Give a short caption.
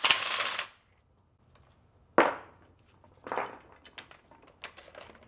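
Irregular metallic clanks, clinks and scrapes as a rusty old Wright screw hoist and its chain are worked on by hand.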